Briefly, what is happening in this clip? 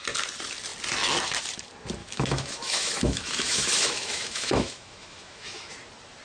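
Plastic shrink-wrap being cut and peeled off an iPad box, crinkling and tearing in irregular bursts.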